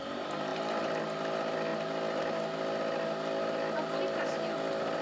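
Nespresso Vertuo capsule machine running its cleaning cycle, with water streaming from its spout into a glass: a steady motor hum, rising slightly in pitch just at the start.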